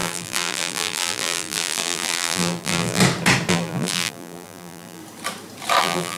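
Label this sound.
plastic wrap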